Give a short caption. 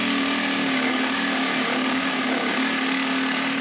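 A cordless reciprocating saw cutting into an old timber frame of a wooden boat.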